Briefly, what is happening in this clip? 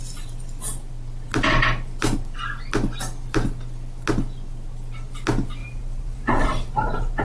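Computer mouse clicks, singly and in quick runs of several, over a steady low electrical hum.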